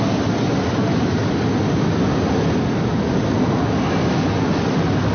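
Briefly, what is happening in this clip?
Steady, loud rumble of a metro train running, with no change in pace or level.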